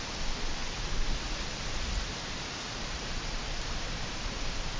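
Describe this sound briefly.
Wind in gusts: low rumbling buffets on the microphone.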